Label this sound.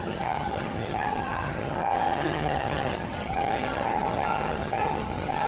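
dog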